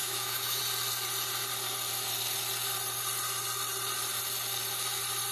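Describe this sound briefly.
Small wet diamond-blade saw cutting through an agate: a steady grinding hiss over a constant motor hum.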